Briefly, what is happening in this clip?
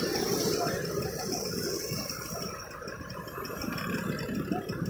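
Road traffic.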